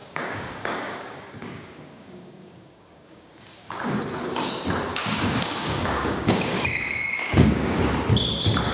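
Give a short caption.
Table tennis ball being played: sharp pinging clicks of the celluloid ball off bats, the table and the wooden floor of a sports hall. The clicks come in clusters.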